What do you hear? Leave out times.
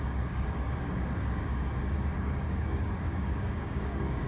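Turboprop engines and propellers of a Bombardier Dash 8 Q400 heard inside the cabin while taxiing onto the runway: a loud, steady drone with low propeller tones.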